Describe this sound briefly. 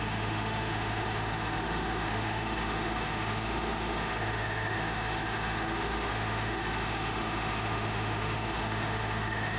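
Compact tractor engine running steadily while its rear backhoe digs.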